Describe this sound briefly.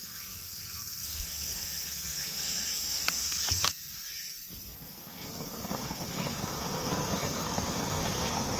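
Long breaths blown onto smouldering wood shavings to bring them to flame.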